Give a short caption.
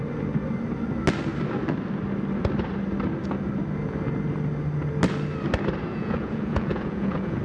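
Aerial firework shells bursting in a display.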